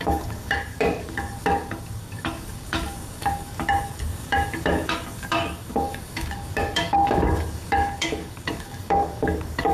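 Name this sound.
spatula on pan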